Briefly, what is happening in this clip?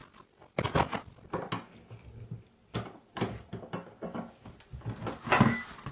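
Metal tools clinking and clanking on a chrome tub drain as an adjustable wrench and a bar set in the drain tighten the drain fitting. The irregular sharp clinks ring brightly.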